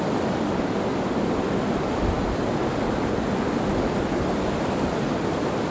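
A shallow stream running over stones: a steady, even rush of water.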